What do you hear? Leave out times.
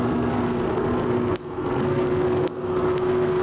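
Car cabin noise at highway speed: a steady drone of tyres, engine and wind, with a low, constant hum.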